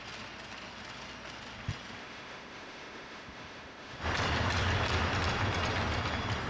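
Crowd applauding in a hockey arena, faint at first and swelling louder about four seconds in.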